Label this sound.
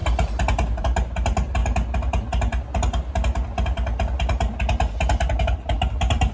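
motorcycle engine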